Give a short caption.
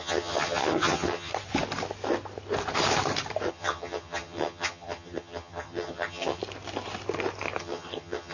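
Close-up eating sounds: bites and chewing of crispy fried fast food, onion rings and curly fries with a sandwich, giving irregular crunches throughout. A faint steady low hum runs underneath.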